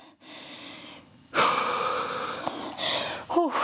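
A woman breathing hard, out of breath after a strenuous workout: a softer breath in, then a long, louder breath out starting about one and a half seconds in, and a short sound of her voice near the end.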